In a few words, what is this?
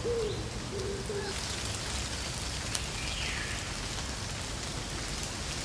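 rain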